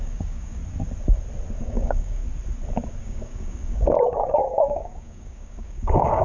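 Water heard through an underwater camera: a low, muffled rumble with scattered clicks and knocks, and two louder bursts of water noise about three and a half and five and a half seconds in.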